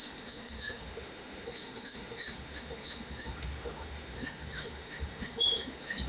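Graphite pencil scratching on paper in short, quick sketching strokes, about three a second, faint, with a brief pause between runs of strokes.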